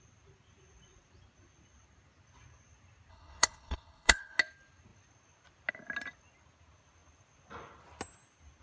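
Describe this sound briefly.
Hand hammer striking a small steel chisel set on a stone slab: sharp metallic knocks, some with a brief ring.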